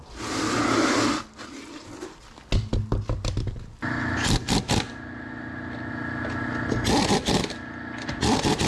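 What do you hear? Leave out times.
An impact wrench runs the van's wheel lug nuts on in five pairs of short, loud bursts, one pair per nut.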